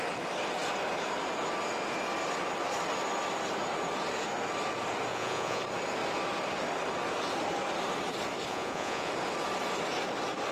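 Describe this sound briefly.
Steady loud turbine roar and whine of aircraft on an airport apron.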